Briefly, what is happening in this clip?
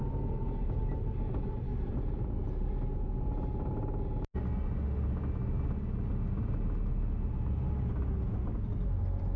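Bobcat T650 compact track loader's diesel engine running as the machine travels, heard from inside the cab.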